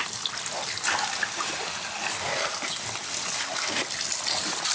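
Stream of water pouring onto cut jackfruit slices and splashing, while hands rub and rinse the pieces.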